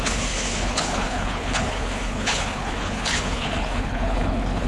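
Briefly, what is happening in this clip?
Steady low hum of idling machinery with background voices.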